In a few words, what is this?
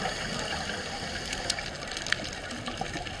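scuba bubbles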